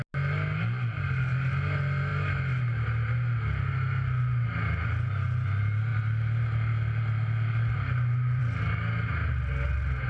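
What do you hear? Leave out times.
Yamaha YXZ1000R side-by-side's three-cylinder engine running under way from inside the cab, its note rising and falling with the throttle.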